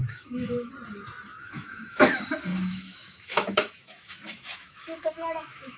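Low, intermittent voices of people talking, with a short, sharp noisy burst about two seconds in and a few more about a second later.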